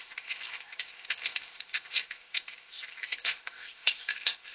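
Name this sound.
screwdriver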